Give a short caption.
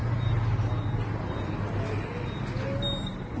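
Low steady hum of a vehicle engine, heard from inside a car's cabin.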